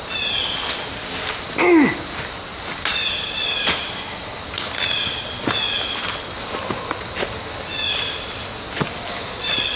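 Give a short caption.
Footsteps and crackling twigs on forest leaf litter, with scattered sharp knocks as a heavy log is handled and carried. Under it runs a steady high insect drone.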